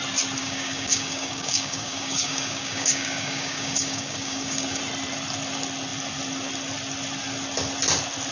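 Thick chicken karahi gravy simmering in a pan, its bubbles popping with soft ticks about every half second to second over a steady low hum. A few louder clicks come near the end.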